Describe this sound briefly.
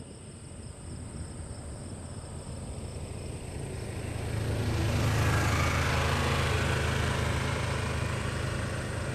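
A motor vehicle passing.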